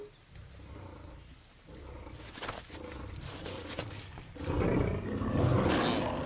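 A pack of leopards growling. It is faint at first, swells about one and a half seconds in, and gets much louder from about four and a half seconds in as they close in.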